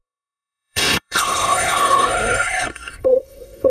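A telephone bell ringing for about a second and a half, after a short burst of noise. Near the end a brief beep and then a steady single-pitch telephone line tone as the next call is placed.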